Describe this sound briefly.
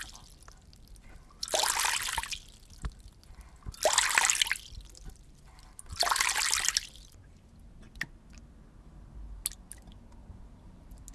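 Water sounds.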